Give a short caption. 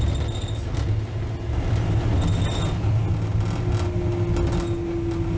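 Wuppertal Schwebebahn suspension railway car running, heard from inside the cabin.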